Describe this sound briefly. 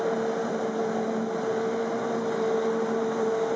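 Claas Jaguar self-propelled forage harvester chopping maize under steady load, together with the engine of the tractor and trailer running alongside. It is a constant machine drone with a steady whine held over it throughout.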